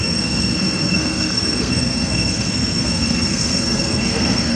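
Steady outdoor background noise: a low rumble with a thin, steady high whine running over it.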